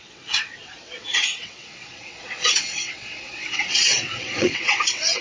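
Metal spatula and spoon clinking and scraping against a wide steel frying pan as pasta is stir-fried: irregular clatters, coming closer together near the end, over a steady hiss.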